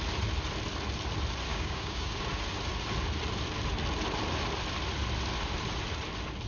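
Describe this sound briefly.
Heavy rain pelting a car's roof and windshield, heard from inside the cabin as a dense, steady hiss with a deep rumble underneath.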